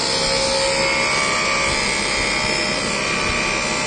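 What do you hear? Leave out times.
Corded handheld electric massager running against a patient's back: a steady motor hum with irregular low thumps as the head is pressed and moved over the body.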